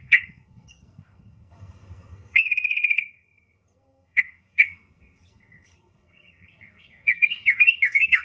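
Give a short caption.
Yellow-vented bulbul singing in bursts.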